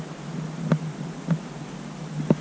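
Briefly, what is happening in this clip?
Footsteps of a person walking in snowshoes on a snowy trail.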